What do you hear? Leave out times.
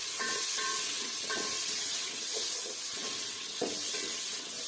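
Sliced onions and whole garam masala spices sizzling in hot oil in an aluminium pot as a wooden spoon stirs them.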